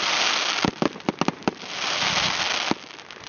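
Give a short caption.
Fireworks display going off: a rapid, irregular run of sharp bangs and pops.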